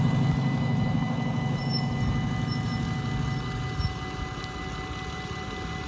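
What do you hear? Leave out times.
Dutch level-crossing bell ringing steadily, with the low hum of the barrier drive motor as the red-and-white booms finish lowering.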